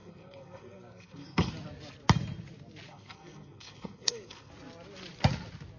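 A volleyball being struck by players' hands during a rally: sharp slaps about one and a half seconds in, again under a second later (the loudest), and once more near the end. Faint spectator voices run underneath.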